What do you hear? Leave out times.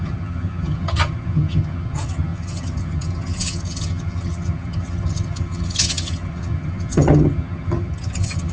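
Kitchen knife chopping garlic on a plastic cutting board.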